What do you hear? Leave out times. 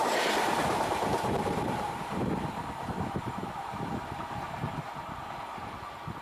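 A passenger train passing close by on the rails.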